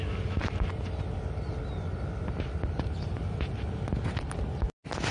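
Footsteps on a dirt path, with light irregular crunches and clicks about two a second over a low steady outdoor rumble. The sound cuts out for an instant about five seconds in.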